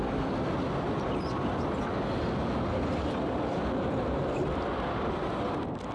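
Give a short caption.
Steady rumbling ride noise heard from aboard a moving log-flume boat.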